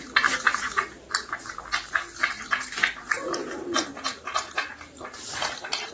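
Sphynx cat lapping milk from a stainless-steel bowl: quick, faint, wet tongue clicks in an uneven run.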